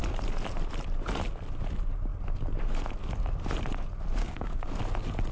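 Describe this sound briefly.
Honda XL700V Transalp V-twin motorcycle riding over a gravel track. A steady low rumble of engine and wind runs throughout, with constant irregular clicks and knocks from stones and bumps under the tyres.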